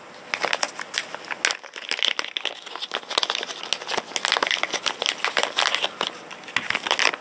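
Plastic packaging crinkling and clicking as it is handled, in irregular bursts, with one sharp click about one and a half seconds in and the busiest crinkling in the second half.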